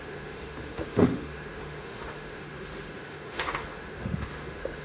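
A thick paperback book handled and opened on a desk: a single knock about a second in, then short paper rustles as pages are turned, twice.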